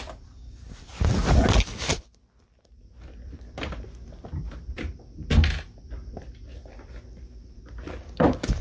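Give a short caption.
Irregular knocks, thunks and clatter of objects being handled and moved about, mixed with the rubbing of the phone itself being handled.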